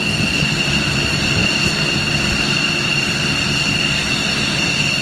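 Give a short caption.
Aircraft turbine engines running at idle: a steady, high-pitched whine made of several tones over a low rumble, unchanging throughout.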